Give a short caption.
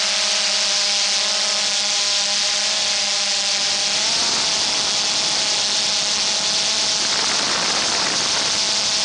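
DJI Phantom 2 quadcopter's motors and propellers whining with a loud, steady hiss, picked up by the camera on the drone itself.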